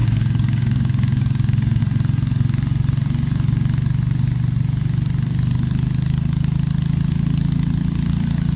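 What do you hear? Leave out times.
Cub Cadet 125 garden tractor's single-cylinder Kohler engine being started on the key with the choke on.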